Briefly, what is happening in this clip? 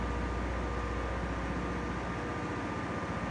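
Caterpillar generator set's engine running steadily: a constant loud drone with a steady high whine over it.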